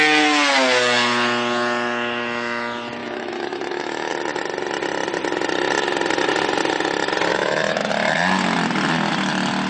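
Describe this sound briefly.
O.S. GT55 two-stroke gasoline engine driving the propeller of an RC model airplane in flight, its note rising and falling as the throttle changes and the plane moves about.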